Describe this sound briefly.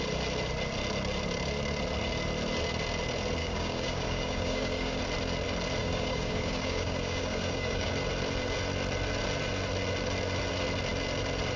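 Briggs & Stratton LO206 single-cylinder four-stroke kart engine running under race load, heard from on board.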